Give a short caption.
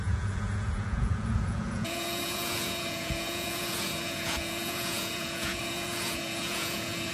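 A low rumble.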